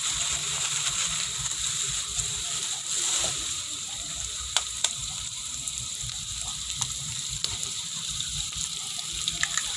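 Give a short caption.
Egg and noodles sizzling in hot oil in a wok, with a metal spatula scraping and tapping against the pan.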